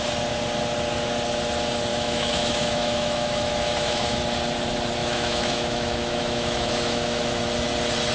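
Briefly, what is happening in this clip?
Concrete mixer truck running steadily with a constant hum of several tones while it discharges wet concrete down its chute, with a hiss of sliding concrete.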